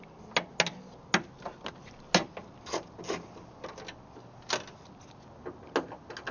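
Socket ratchet clicking as it turns the mounting bolt of a trunk-lid gas strut: a string of separate, sharp clicks, irregularly spaced a second or less apart.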